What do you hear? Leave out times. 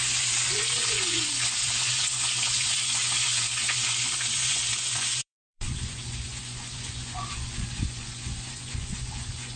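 Bilong-bilong (moonfish) deep-frying in a pan of hot oil: a steady, loud sizzle.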